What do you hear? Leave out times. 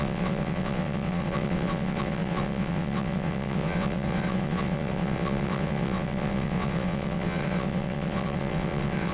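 Emulated Amiga floppy drive loading a disk image: a steady, pulsing drive hum with regular light clicks of the head stepping as the program loads at the original drive speed.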